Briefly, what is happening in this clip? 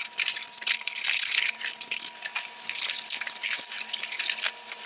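Scissors cutting shapes out of a sheet of cardstock: a continuous run of crisp snips and paper rustle, with a few short pauses.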